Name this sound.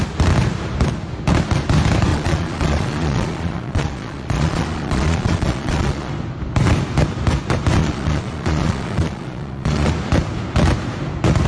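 fireworks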